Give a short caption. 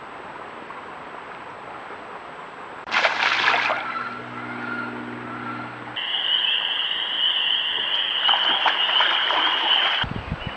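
Outdoor pond sounds from wildlife-camera clips.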